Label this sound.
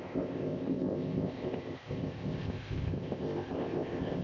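airplane engine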